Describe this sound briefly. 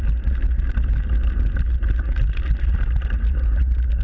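Mountain bike ridden fast down a dirt forest trail, heard on a ride-mounted camera: a constant heavy rumble of wind and vibration on the microphone, with tyre noise and frequent knocks and rattles from the bike over rough ground.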